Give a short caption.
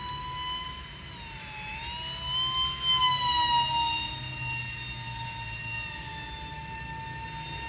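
Motor whine of a radio-controlled F-22 model jet in flight.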